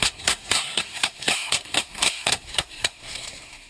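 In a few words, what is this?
gunfire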